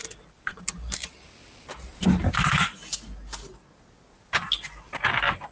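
Typing on a computer keyboard: short irregular bursts of key clicks with brief pauses between them.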